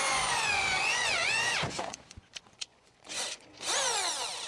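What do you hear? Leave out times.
Corded electric drill boring into the joints between squared timber logs, in two long runs whose motor whine sags and recovers as the bit bites into the wood.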